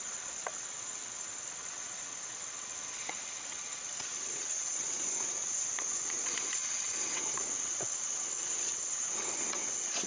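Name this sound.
insects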